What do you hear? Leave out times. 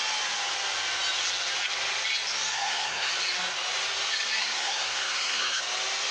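Corded electric Stihl chainsaw running and cutting into a wooden log.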